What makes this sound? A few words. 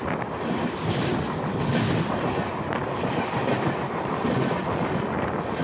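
train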